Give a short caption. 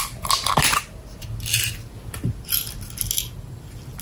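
Plastic beads, pearls, sprinkles and glitter being shaken out of small plastic containers onto a tray of slime, in a series of short noisy bursts. Sharp clicks of the containers being handled come between the bursts.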